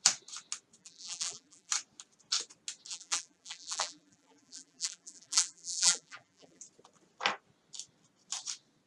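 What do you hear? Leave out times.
A blade cutting and scraping into the foam of a flying wing's nose: many short scratchy strokes in quick runs, with brief pauses between them.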